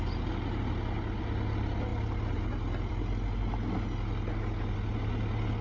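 Loaded dump truck's diesel engine running steadily at low revs, a constant low drone.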